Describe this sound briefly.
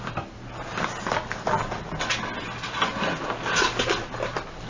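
Hands wrapping and tightening galvanized wire around a stack of wooden boards and paper: irregular scrapes, rustles and clicks of wire and material being handled.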